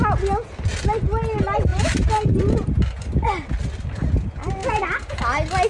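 High-pitched children's voices talking, with soft footfalls and thuds on a trampoline mat.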